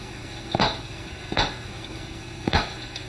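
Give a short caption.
Punch needle being pushed through fabric, one stitch after another.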